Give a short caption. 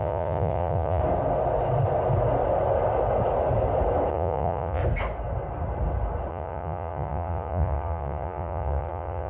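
Passenger train running on the rails, heard from inside the carriage: a steady rumble with scattered clicks from the wheels and track.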